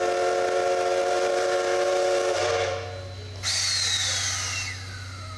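The C58 steam locomotive's whistle sounding one long, loud, steady blast as the departure signal, cutting off about 2.5 seconds in. About a second later comes a sudden burst of hissing steam with a whine that falls in pitch and fades.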